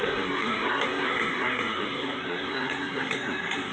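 An engine running at a steady speed, a low hum with a few even tones, with a light, regular ticking about two or three times a second over it.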